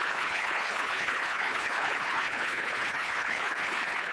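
Audience applauding, a steady round of clapping that fades out near the end.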